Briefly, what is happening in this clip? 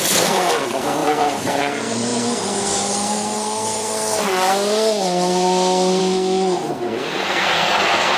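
Rally cars on a gravel special stage passing one after another, engines revving hard through the gears. The pitch climbs and drops with each shift, over and over.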